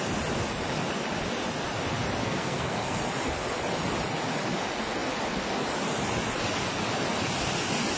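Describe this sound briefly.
Muddy floodwater rushing in a torrent over a road: a steady, unbroken rush of water.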